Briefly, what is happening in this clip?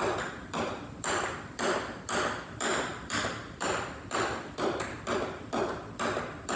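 Mini ping pong ball in a long rally.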